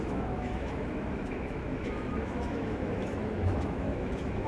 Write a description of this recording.
arcelona, Passeig del Born at 20.10.2009